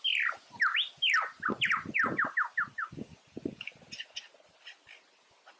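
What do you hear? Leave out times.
Male superb lyrebird singing a varied run of loud whistled notes, including a fast series of repeated falling notes and, later, a quick burst of high notes.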